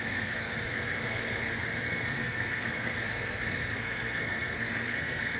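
Steady hiss with a bright, high-pitched edge and a low electrical hum beneath it, unchanging throughout: background noise of the recording or sound system, with no speech.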